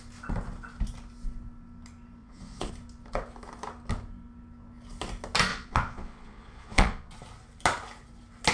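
Scattered clicks and taps, about a dozen, as a cardboard trading-card box and its contents are handled and set down on a glass counter, over a faint steady hum.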